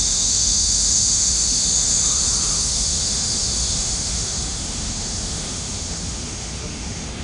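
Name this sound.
insects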